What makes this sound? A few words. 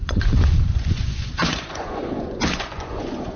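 duck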